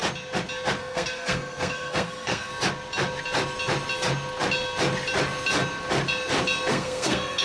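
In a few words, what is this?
steam locomotive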